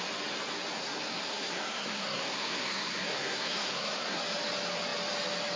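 Vacuum cleaner running steadily at close range, a constant whooshing noise with a thin whistling tone joining about four seconds in.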